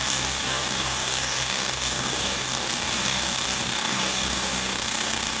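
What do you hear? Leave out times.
DeWalt DCF887 cordless impact driver on speed setting 3, hammering steadily as it drives a screw into a hard wooden stump under full load.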